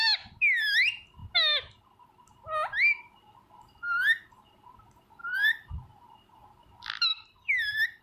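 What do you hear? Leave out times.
Young parakeet calling: a series of about a dozen short squawks and chirps, some gliding up in pitch and some down.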